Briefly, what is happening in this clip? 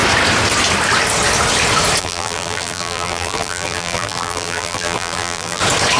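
Water dripping from the roof of an old coal mine into the shallow pool on its floor: many small, irregular drips.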